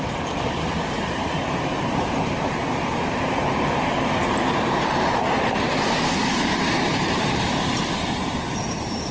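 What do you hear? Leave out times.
Road traffic on a city street.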